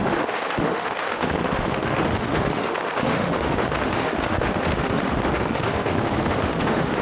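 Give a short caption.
Wind rushing over the microphone of a camera on a moving car, mixed with the car's road noise.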